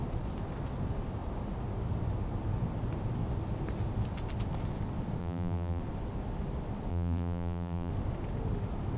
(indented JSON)
{
  "title": "Ojaveere, Neeruti, Valga maakond, Eesti - Ambience @ Maajaam after the Wild Bits festival",
  "date": "2018-07-22 20:02:00",
  "description": "Recorded inside a tent near Maajaam. Insects, birds, distant car sounds and airplanes. The voice is from Timo Toots's installation \"Flight Announcer\". Tascam DR-100mkIII with built in unidirectional microphones.",
  "latitude": "58.10",
  "longitude": "26.56",
  "altitude": "137",
  "timezone": "Europe/Tallinn"
}